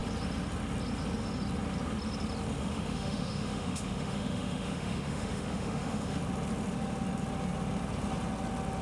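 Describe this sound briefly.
Tractor engines running steadily under load as a Grimme GZ 1700 potato harvester works, pulled by a Case IH Puma CVX 130 with a Claas Ares tractor alongside.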